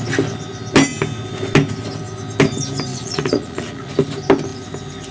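Glass mixing bowl knocking on a stainless steel counter as dough is kneaded and pressed in it by hand: a string of sharp, irregular knocks.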